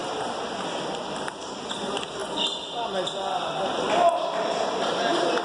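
Indistinct voices and chatter echoing in a large sports hall, with a few sharp knocks, the loudest about three and a half seconds in.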